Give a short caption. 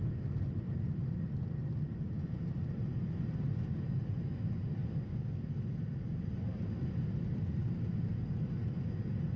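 Jet airliner's engines at takeoff thrust, heard from inside the cabin: a loud, steady low roar as the plane accelerates down the runway and lifts off.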